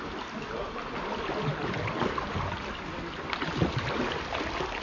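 Kayak paddles dipping and splashing, with water lapping against the hull as the kayaks move along.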